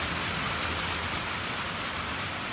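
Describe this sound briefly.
Heavy rain falling on a tin porch roof, a steady, loud hiss with no let-up.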